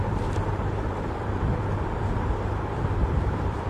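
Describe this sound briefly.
Steady low machine hum over a constant background noise.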